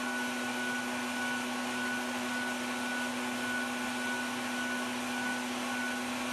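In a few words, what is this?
vacuum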